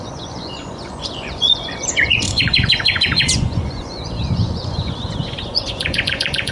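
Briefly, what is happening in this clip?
Common nightingale singing.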